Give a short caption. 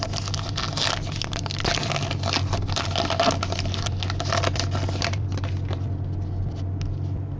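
A baseball card pack's wrapper being torn open and crinkled by hand.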